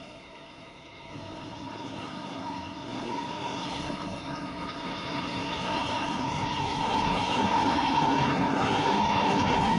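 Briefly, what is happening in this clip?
Suzuki SV650's V-twin engine running at low revs as the motorcycle rolls slowly.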